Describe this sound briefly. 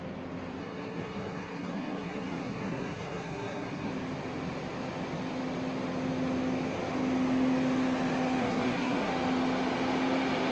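Farm tractor running as it tows a sprayer blowing disinfectant mist.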